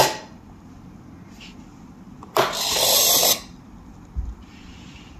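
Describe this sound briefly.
A 3D-printed useless box's small hobby servos whir in short runs, with sharp plastic clicks as the toggle switch is flipped and the lid and arm move.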